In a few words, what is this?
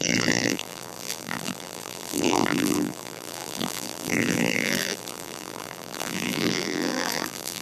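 pig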